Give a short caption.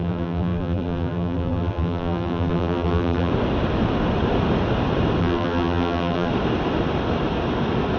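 Solid-fuel model rocket engine burning.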